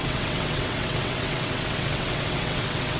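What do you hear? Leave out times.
Steady hiss with a faint low hum underneath and no other sound: the background noise of a silent home-movie transfer.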